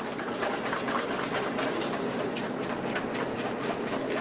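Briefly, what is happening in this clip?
Wire whisk beating an egg-yolk mixture in a stainless steel bowl over a bain-marie.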